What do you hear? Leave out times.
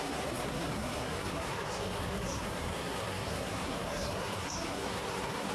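Steady outdoor background noise with several short, high-pitched bird chirps scattered through it, and a faint low hum underneath.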